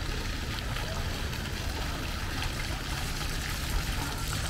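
Small fountain jets splashing and trickling into a long shallow pool, a steady sound of running water with a low rumble underneath.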